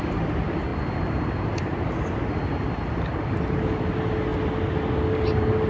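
Steady low rumble of distant city traffic, with a faint steady hum joining about halfway through.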